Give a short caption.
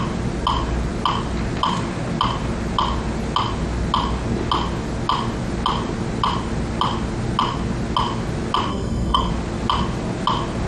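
Steady metronome-style ticking.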